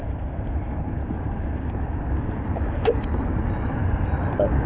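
Steady low hum of road traffic heard from a roadside footpath, slowly growing louder toward the end, with two light clicks about three and four and a half seconds in.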